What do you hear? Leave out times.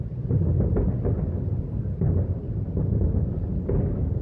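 Aerial fireworks shells bursting at a distance: a continuous low rumble of overlapping booms with many sharper bangs scattered irregularly through it.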